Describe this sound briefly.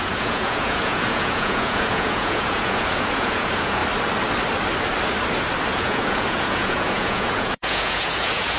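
Steady rain falling.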